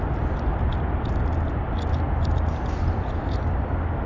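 Steady outdoor background noise with a low rumble, and faint light ticks scattered through it.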